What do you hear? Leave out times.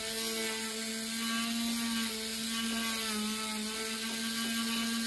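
Dremel rotary tool running at speed while its bit mills slots in a fiberglass hull through a brass guide template.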